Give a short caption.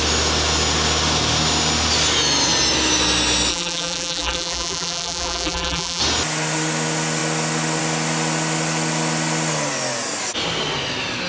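Table saw running steadily as its blade crosscuts a wooden block on a sled, the sound changing while the blade is in the wood.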